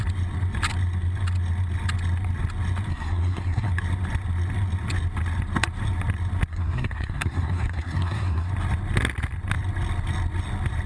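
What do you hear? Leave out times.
Wind and road noise on a bicycle-mounted GoPro HERO as the bike gets moving.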